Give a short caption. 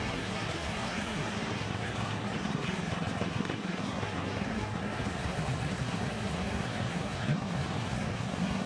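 A working wood chipper and an excavator running steadily together.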